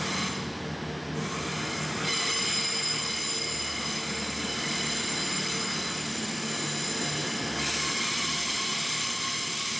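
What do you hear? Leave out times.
Grand Central Class 180 diesel multiple unit pulling out and accelerating away, its diesel engines running under power with a steady low hum.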